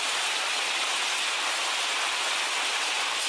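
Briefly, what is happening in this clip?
Steady rushing noise with a few sharp clicks.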